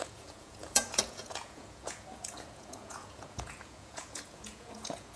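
Close-up eating sounds: chewing, with fingers mixing rice on stainless steel plates, and scattered sharp clicks and taps, the loudest a pair about a second in.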